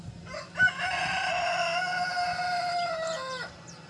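A rooster crowing once, a single call about three seconds long that drops in pitch at the end.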